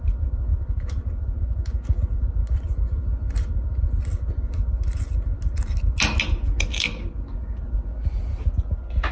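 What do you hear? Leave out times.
Allen key turning the socket-head screws of a milling-machine table stop: scattered small metallic clicks and ticks over a steady low hum.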